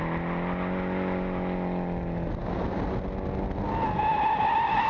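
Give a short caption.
Drift car engine revving up and down hard through slides.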